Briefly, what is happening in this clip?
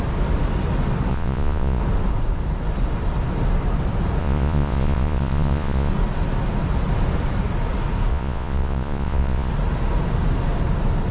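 Steady low drone inside the cab of a Volvo heavy goods truck cruising at motorway speed: engine and tyre noise on a rain-soaked road.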